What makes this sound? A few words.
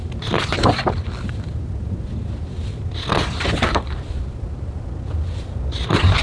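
book pages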